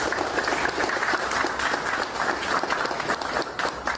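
Audience applause: many people clapping at once.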